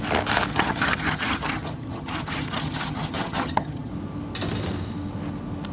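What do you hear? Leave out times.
Serrated bread knife sawing lengthwise through a thick, crunchy baguette crust.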